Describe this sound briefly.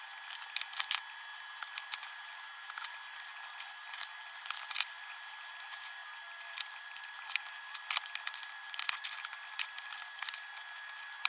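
Plastic LEGO bricks being handled and snapped together: scattered small clicks and clatters, sounding thin with no low end.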